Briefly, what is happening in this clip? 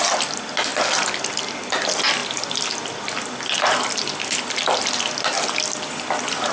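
Tomato-sauced shell pasta and sausage sizzling and bubbling in a pan over high heat, with a spatula stirring and scraping through it at times and scattered sharp pops and clicks.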